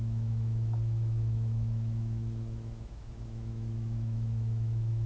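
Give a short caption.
A man humming a low, steady note while otherwise silent.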